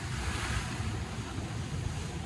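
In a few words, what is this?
ocean waves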